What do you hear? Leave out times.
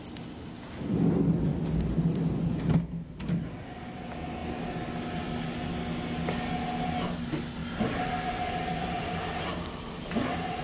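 Haas VF-2B CNC vertical machining center running.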